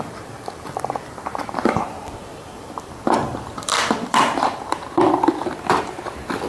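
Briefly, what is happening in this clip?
Seal being picked at and peeled off the mouth of a plastic protein-powder tub: scattered soft clicks and crinkles.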